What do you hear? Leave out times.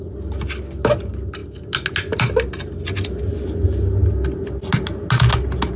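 Irregular small plastic clicks and taps as a plastic spudger pries at the top cover of a DJI Mini 4 Pro drone and the cover is worked loose and lifted off.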